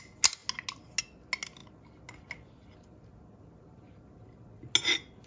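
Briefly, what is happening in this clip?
Kitchen utensils and dishes being handled: scattered sharp clinks and knocks.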